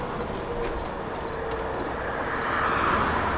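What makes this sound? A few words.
ambient noise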